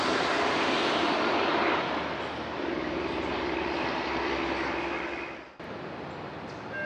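Steady engine drone with a rushing noise, easing off a little about two and a half seconds in and dropping sharply near the end.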